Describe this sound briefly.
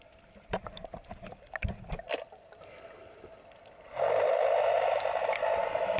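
Muffled water sound through a camera's waterproof housing as it is dipped and held underwater.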